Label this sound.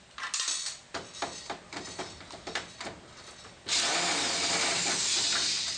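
screwdriver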